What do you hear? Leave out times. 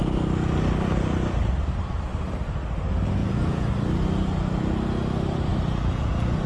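Road traffic on a snowy city street.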